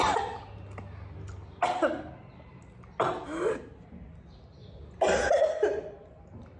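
A woman coughing in about five short, loud fits a second or two apart.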